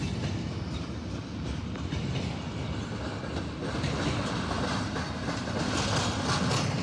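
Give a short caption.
Double-stack intermodal freight cars rolling past close by: a continuous heavy rumble of steel wheels on rail with clickety-clack clatter, rising to harsher, higher-pitched flares several times as the cars go by.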